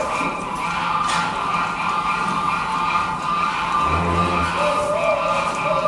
Via 1° Maggio, Bernate VA, Italia - Fattoria con oche e piccioni e mucche
Bernate VA, Italy, 11 December 2018, 14:56